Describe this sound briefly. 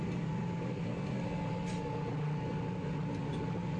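Electric air blower forcing air into a furnace fire: a loud, steady drone with a thin high whine over it, and a few faint clicks.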